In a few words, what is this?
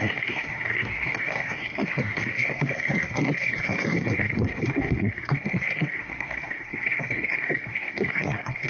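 golf drive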